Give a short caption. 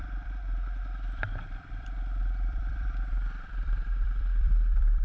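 Pit bike engine running as it is ridden, under a heavy low rumble of wind buffeting on the helmet microphone.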